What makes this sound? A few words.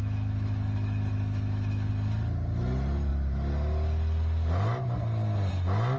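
car engine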